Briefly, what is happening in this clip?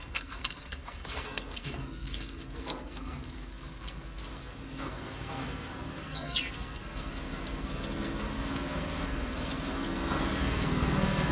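A vehicle engine running nearby.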